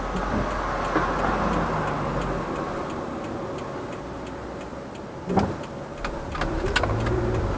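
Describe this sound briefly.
Low engine and road noise inside a moving car, with slow gliding engine tones, faint ticking and a few sharp knocks.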